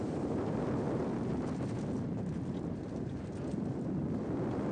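Rush of wind buffeting the microphone of a camera riding on a moving rollercoaster train, a loud steady roar that eases slightly midway and swells again.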